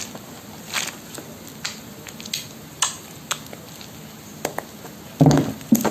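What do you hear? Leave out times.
Soaked bars of Natural Source black currant soap rubbed together in wet, lathered hands: wet squishing and squelching with small clicks of foam.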